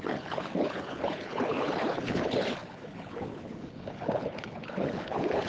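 Rain-jacket fabric rustling and rubbing close to the microphone, with irregular scuffs and knocks from handling the fishing rod and shifting on the rocky shore.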